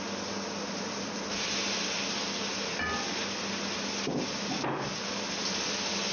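Chicken strips sizzling as they fry in a hot wok of coconut oil and onions, the sizzle getting louder about one and a half seconds in as the chicken goes into the pan. A sharp click with a short ring about halfway through, then two knocks of the wooden spoon against the wok near the end.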